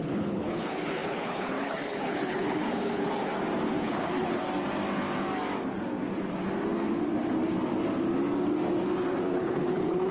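Several dirt-track race trucks running hard in a pack, their engine pitches rising and falling as they accelerate and pass. Loud throughout.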